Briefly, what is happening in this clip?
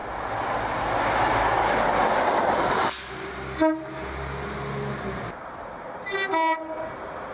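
Several short two-tone train horn blasts from different passing and approaching trains, each a few held notes sounded together, some single toots and some in quick pairs. Before the first blast, a passing train runs with a steady rumble.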